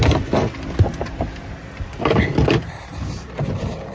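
Handling noise: a few knocks and rustles as the phone is moved inside the van and pushed against the sheer curtain, loudest about two and a half seconds in, over the steady faint hum of a small electric fan.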